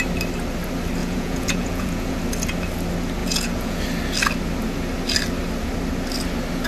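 Steady low hum of room tone with scattered light clicks and taps, about one a second.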